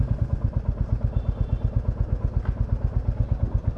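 Royal Enfield Classic 350's single-cylinder four-stroke engine idling with its steady, even thump, about nine beats a second, freshly started.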